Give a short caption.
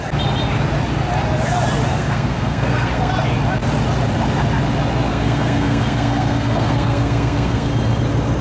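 Steady low rumble of road traffic and idling vehicle engines, with indistinct voices of bystanders talking throughout.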